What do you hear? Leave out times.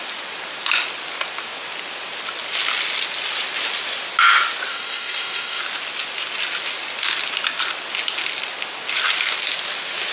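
Handling noise from painting supplies: scattered rustles, light clicks and small knocks as cups and paint bottles are picked up and set down by gloved hands.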